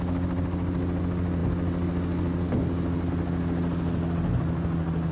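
An engine running steadily, a constant low drone with no change in pitch, with one sharp knock about halfway through.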